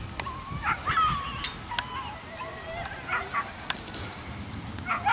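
Dogs yelping and whining excitedly in short rising and falling calls, with a few sharp clicks.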